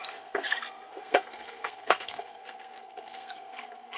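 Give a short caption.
Rustling and clicking handling noise as a canvas boat tent with folding bows and zippered windows is put up, over a steady high hum.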